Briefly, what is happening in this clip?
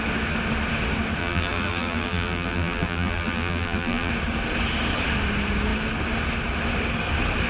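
Jet ski engine running steadily while cruising across choppy water.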